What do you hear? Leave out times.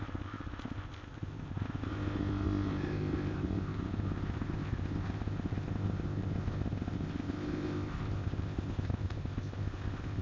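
KTM XC-F 350 single-cylinder four-stroke dirt bike engine running under load on a trail ride, its note rising and falling with the throttle.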